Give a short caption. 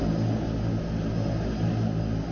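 The turboprop engines and propellers of a Twin Otter floatplane, heard from inside the cabin as it taxis on the water.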